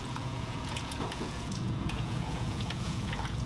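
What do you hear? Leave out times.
Large aluminium stockpot of water at a boil on a gas range, giving a steady low rumble. Scattered light clicks and clatters come over it as blanched beef ribs are lifted out.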